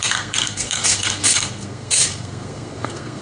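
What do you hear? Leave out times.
Aerosol spray paint can giving short spurts to touch up a weld.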